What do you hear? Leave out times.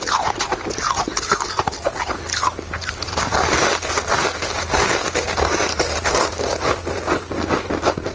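Close-miked chewing of a crisp puffed-grain cake: a continuous run of crackling crunches from the eater's mouth.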